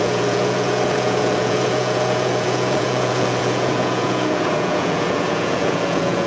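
Military vehicle engine running steadily with a constant low drone over road noise; the engine tone shifts slightly about four and a half seconds in.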